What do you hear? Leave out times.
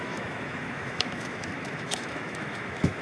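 Steady outdoor background noise of distant traffic.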